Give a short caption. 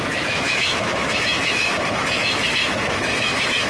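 Indian Railways express passenger coaches passing close by: a steady loud rush of wheels on rail with repeated clicks as the wheels cross rail joints.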